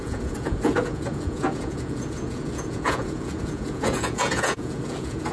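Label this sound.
die grinder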